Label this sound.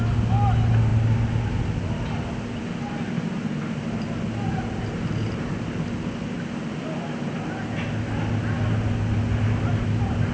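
boat engine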